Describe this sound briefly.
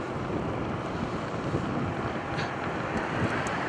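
Steady road and traffic noise with wind rush, heard from a moving bicycle; the noise swells several times as cars go by.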